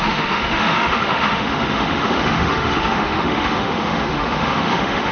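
Firecrackers going off in a dense, continuous crackle, steady and loud throughout.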